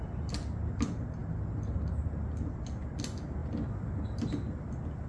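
Light metallic clicks and taps at irregular intervals as a rifle scope is handled and fitted back onto an Air Venturi Avenger PCP air rifle, over a low steady hum.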